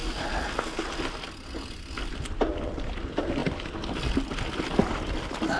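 Footsteps and rustling while walking over rough ground: irregular crunches and knocks.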